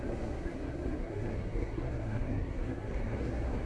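Honda CB Twister single-cylinder motorcycle engine running steadily at a relaxed cruise, with wind rushing over the microphone.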